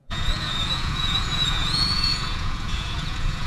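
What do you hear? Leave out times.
Motorcycle riding through traffic, heard through the bike's action camera: steady engine and wind rumble on the microphone.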